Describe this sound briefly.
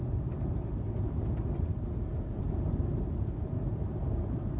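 Ford Mustang driving at a steady speed on a dirt road: a constant low rumble of engine and tyre noise on the dirt surface.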